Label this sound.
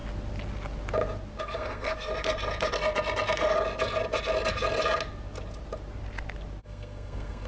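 lovebird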